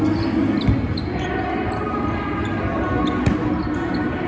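Basketballs bouncing on a hardwood gym floor during warm-ups, with several scattered sharp bounces over the echoing background chatter of a gymnasium.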